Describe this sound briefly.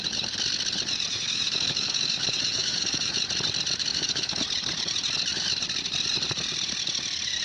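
Toy RC car's electric drive motor whining loudly and steadily, picked up by a phone mounted on the car.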